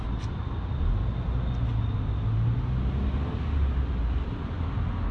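Road traffic: a steady low rumble of a passing vehicle, swelling a second or so in and easing off near the end.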